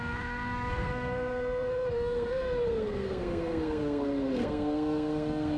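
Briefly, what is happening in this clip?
Sport motorcycle engine at high revs with wind rush, recorded on board on a race track. The engine note climbs slowly.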